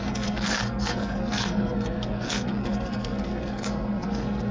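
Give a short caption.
Plastic 4x4x4 Rubik's cube being twisted by hand.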